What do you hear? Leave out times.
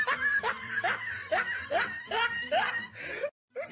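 A person laughing.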